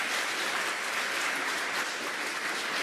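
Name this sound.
audience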